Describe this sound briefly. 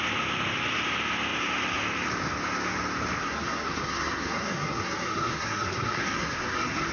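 Tricycle's motorcycle engine running steadily while riding along a road, heard from inside the sidecar, with a constant hum of engine and road noise.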